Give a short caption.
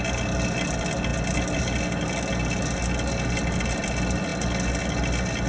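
Steady hum of the pond's water pump and filtration picked up underwater, a constant drone with several held tones over an even water hiss.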